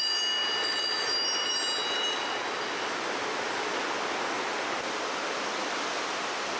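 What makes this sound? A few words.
wind chime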